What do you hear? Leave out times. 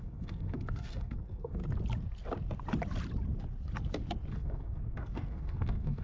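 Wind buffeting the microphone on a kayak at sea, a steady low rumble, with water lapping against the hull and many scattered small clicks and knocks.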